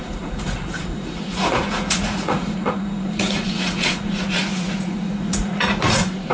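Kitchen knife cutting fish on a plastic cutting board: scattered light taps and knocks, with one louder knock about five and a half seconds in, over a steady low hum.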